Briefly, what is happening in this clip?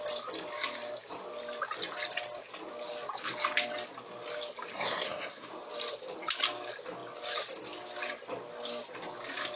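Electrolux LT13B top-loading washing machine agitating a load in soapy water during the wash cycle: continuous sloshing and splashing as the agitator swings back and forth, over a pulsing motor hum.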